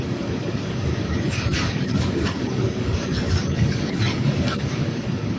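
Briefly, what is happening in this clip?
Container freight wagons rolling past: a steady low rumble of steel wheels on the rails, with irregular sharp clicks and clanks from the wheels and couplings.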